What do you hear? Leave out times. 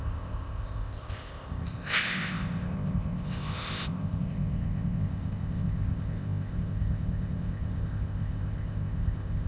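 Freight train running, with a steady low diesel drone and rumble.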